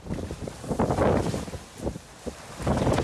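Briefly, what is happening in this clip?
Wind buffeting the microphone over the rush of water and spray along the hull of a heeled sailing yacht driving through the sea.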